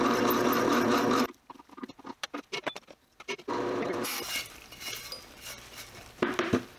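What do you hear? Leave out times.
Drill press running a hole saw through a metal plate.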